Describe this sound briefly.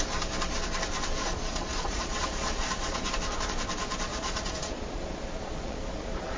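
Rapid rubbing strokes on a circuit board as solder flux and corrosion are scrubbed off a freshly repaired via.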